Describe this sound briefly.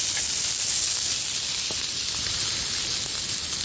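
Hamburger steak patty frying in its own juices on a thick iron griddle over a wood fire.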